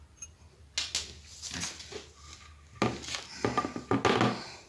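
Clinks, taps and scrapes of a glass mirror tray with a crystal-bead border and a metal stand post being handled on a table as the post is fitted with its screw. There is a light click about a second in and several sharper knocks between about three and four and a half seconds, the loudest near the end.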